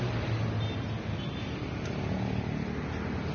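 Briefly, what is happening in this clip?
Steady road traffic noise from cars and other vehicles passing on a multi-lane road, with a low engine hum throughout.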